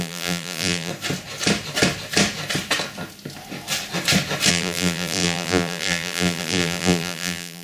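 Kitchen knife slicing soft roast carrots on a chopping board, a steady run of strokes about two to three a second with a short pause about three and a half seconds in.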